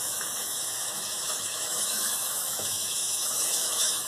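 Chicken and potato pieces frying in oil in a metal pot: a steady sizzle, with a spatula stirring through them.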